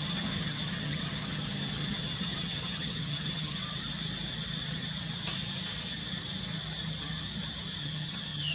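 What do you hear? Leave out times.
Steady high drone of insects in the trees.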